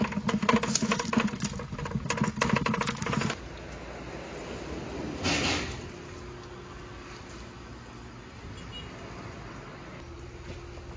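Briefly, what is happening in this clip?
Wind buffeting the microphone at the shore: a steady low rumble.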